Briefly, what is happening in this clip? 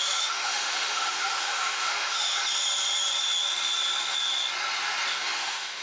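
An 18-inch bandsaw running and ripping lengthwise through a thick wooden board, the blade cutting steadily all the way through, with a high whine that comes and goes over the cutting noise.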